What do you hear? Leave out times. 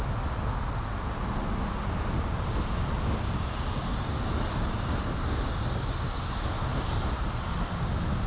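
A car driving at a steady speed: continuous low road and tyre rumble with wind noise buffeting the microphone.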